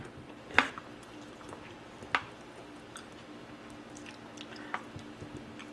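Knife and fork clicking against a bowl while grapefruit segments are cut, with two sharp clicks about a second and a half apart and a softer one later, among faint scraping ticks and quiet chewing.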